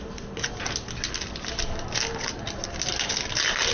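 Plastic-foil trading-card pack wrapper crinkling and tearing as the pack is handled and opened, in a cluster of short crackles that gets louder near the end.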